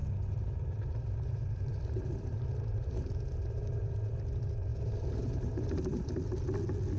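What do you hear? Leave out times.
Ural sidecar motorcycle's air-cooled boxer-twin engine running steadily under way, with no break in the sound.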